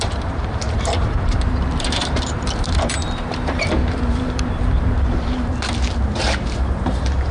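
Keys jangling and a padlock clicking as it is worked open on the metal hasp of a bus's side door, a run of short sharp clicks and rattles, then the door latch as the door is swung open.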